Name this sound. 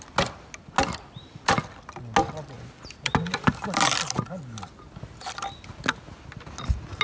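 wood splitting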